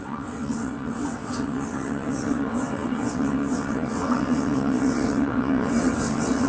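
Single-serve pod coffee maker brewing: a steady low hum that grows slightly louder, with faint irregular rustling above it.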